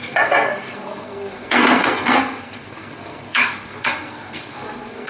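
Metal clanks and scrapes as an iron dosa tawa is set down on a gas stove's pan support, the loudest about one and a half seconds in, with a few smaller knocks after it. Sharp clicks near the end come as the burner knob is turned to light the burner.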